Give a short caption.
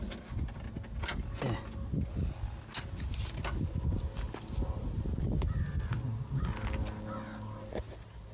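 Scattered clicks and knocks of metal parts being handled as a car's power antenna assembly is worked loose in the trunk, over a low steady hum.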